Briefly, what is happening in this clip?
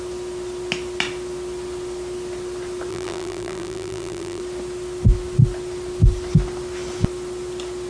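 A steady humming tone.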